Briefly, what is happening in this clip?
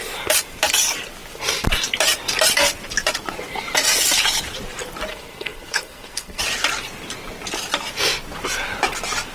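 Eating by hand from a steel plate: fingers mix and scoop rice and chicken gravy.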